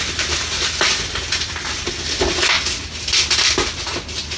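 Bubble wrap and packing tape being pulled and crinkled by hand, giving scattered plastic crackles and rustles; the sharpest crackle comes about two and a half seconds in.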